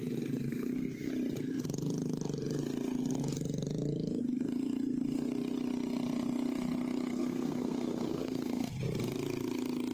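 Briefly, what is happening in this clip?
Several small trail motorcycles' engines revving, the pitch rising and falling again and again, as the bikes struggle through mud loaded with sacks of grain.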